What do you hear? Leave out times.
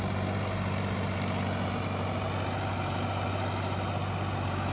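Sonalika DI-47 RX tractor's diesel engine running steadily while it pulls a rotavator through weeds and soil.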